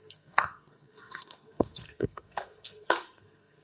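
Sticky rice-flour dough squelching: quiet, scattered soft wet clicks and smacks at irregular spacing.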